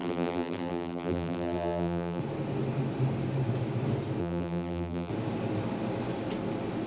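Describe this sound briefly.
Tram running on its rails, heard from on board.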